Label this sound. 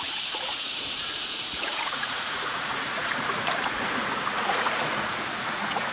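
creek water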